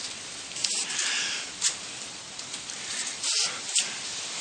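Steady hiss with a few soft rustles and about four light clicks or knocks.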